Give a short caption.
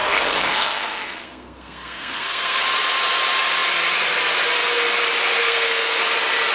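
Electric jigsaw cutting through a thick wooden board, its motor running steadily under load with a wavering pitch.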